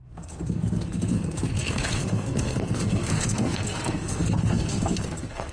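Footsteps with the rustle and knock of shopping bags and boxes being carried into a room, a run of irregular clicks and knocks.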